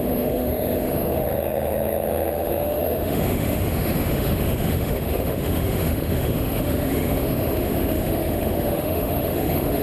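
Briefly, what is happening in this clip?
The 5.0 V8 of a 2013 Ford Mustang GT with a Roush exhaust, running loud under acceleration, heard close from a camera mounted on the car.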